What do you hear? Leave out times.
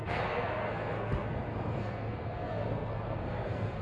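Ice hockey play.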